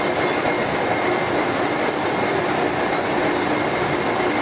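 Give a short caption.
Large GE/Fitchburg horizontal spline and pinion hobber running under power: a loud, steady mechanical rumble and clatter with a steady high whine and a lower hum.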